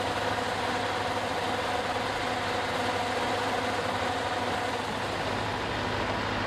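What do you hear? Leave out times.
Zoomlion crawler combine harvester running steadily at a standstill while its unloading auger discharges rice grain through the spout into a sack: a constant engine hum with steady machine tones over it.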